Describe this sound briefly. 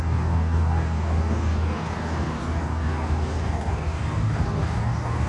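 Volkswagen bus engine running steadily.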